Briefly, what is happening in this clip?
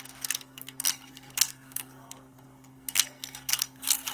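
Glass marbles running down a plastic marble run, clacking against the track pieces and each other in many sharp, irregular clicks.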